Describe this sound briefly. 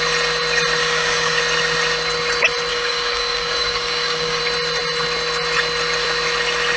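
Metal lathe running with a steady whine while its tool takes a cut across a spinning cast iron back plate.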